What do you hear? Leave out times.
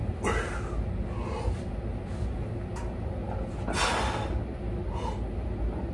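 A bench-presser's forceful breaths.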